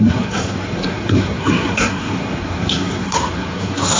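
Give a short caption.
Mukbang eating sounds: a metal fork clicking and scraping against a bowl of fried noodles and macaroni at irregular moments, with chewing in between.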